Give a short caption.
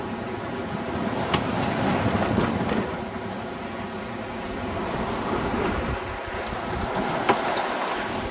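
Sea water rushing and breaking along a sailing yacht's hull as she sails through open ocean waves, with wind; the noise swells and eases with the seas.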